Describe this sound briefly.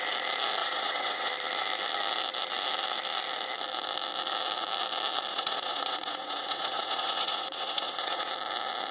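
MIG welding arc from a MIG 250 IGBT inverter welder running on CO2 shielding gas, laying a steady bead on a steel T-joint.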